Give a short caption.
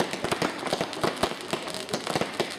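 Fireworks display: aerial shells launching and bursting in quick succession, many sharp bangs one after another over a continuous noisy background.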